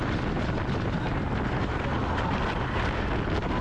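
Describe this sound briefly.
Heavy wind noise buffeting the on-ride microphone over the steady rumble of an RMC wooden roller coaster train running along its track at speed.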